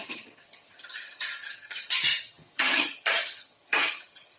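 Small plastic Mini-Z RC car chassis and parts being picked up and set down on a tabletop: a run of light clicks and clatters, the sharpest about three and four seconds in, with some brief scraping between them.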